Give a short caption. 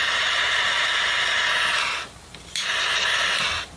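Heat gun blowing to shrink heat-shrink tubing onto an LED lamp's wire lead.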